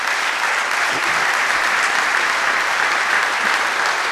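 Audience applauding: a large crowd clapping steadily.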